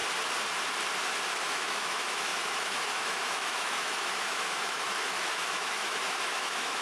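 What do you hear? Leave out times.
Shallow river rushing over rocks and cobbles in a riffle: a steady, even hiss of running water.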